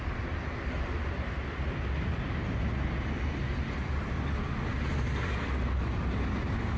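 Steady low rumble of background traffic, growing a little louder toward the end.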